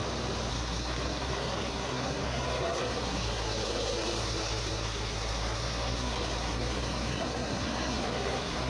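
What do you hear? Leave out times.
Hitachi hydraulic excavator's diesel engine running steadily while it digs and swings.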